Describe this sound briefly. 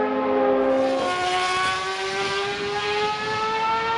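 Formula One car engine at full throttle, its pitch climbing steadily.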